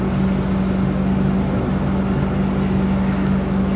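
Steady low hum at one unchanging pitch, with no clicks or other distinct sounds.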